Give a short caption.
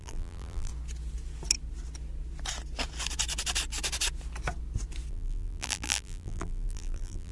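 Sandpaper rubbed back and forth along the edges of thin wooden 3D-puzzle pieces to smooth them. The strokes come in short runs with brief pauses.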